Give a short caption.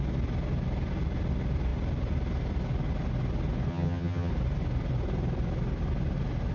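Steady, loud helicopter rotor and engine noise, heard from inside the cabin.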